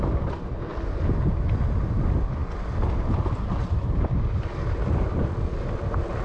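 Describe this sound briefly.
Off-road ride on an electric fat-tire bike: a continuous rumble and rattle of the fat tires and frame over a rough dirt and gravel trail, with wind on the microphone and scattered small clicks.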